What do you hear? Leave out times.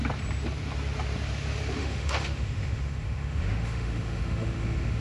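Diesel engines of a dump truck and a small bulldozer running steadily as the truck raises its bed to tip its load of soil.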